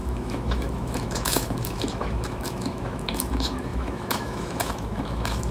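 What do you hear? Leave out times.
Close-miked chewing of stir-fried egg noodles with beef: soft wet mouth clicks and smacks scattered throughout.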